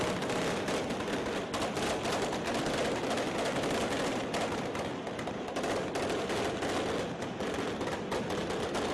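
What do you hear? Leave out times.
Rapid, continuous gunfire, like machine-gun volleys.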